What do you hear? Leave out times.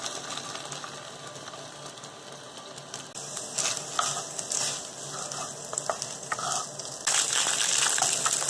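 Food sizzling in hot oil in a non-stick frying pan as fried rice with vegetables is stir-fried, with a wooden spatula scraping and tapping against the pan.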